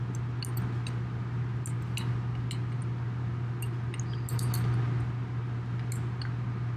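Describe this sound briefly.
Small hand paint roller being worked over roofing tar paper: faint scattered clicks and ticks.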